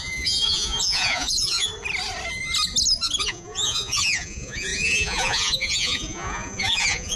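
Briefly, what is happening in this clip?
A flock of rainbow lorikeets calls at close range: a dense run of shrill, short screeches and chatter, with brief lulls.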